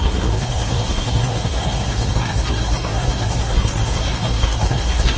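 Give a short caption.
Helicopter rotor and engine noise heard from inside the cabin: a steady, loud drone heaviest in the low end, with a thin steady high whine above it.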